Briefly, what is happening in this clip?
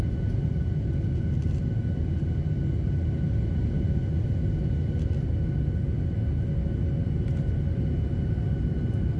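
Cabin noise of a Boeing 737-800 climbing after takeoff, heard inside the cabin beside the wing: a steady low roar from its CFM56 turbofan engines at climb power, with a few faint steady high tones above it.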